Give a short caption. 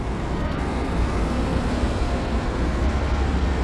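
Heavy diesel engines of dump trucks and a small bulldozer running steadily.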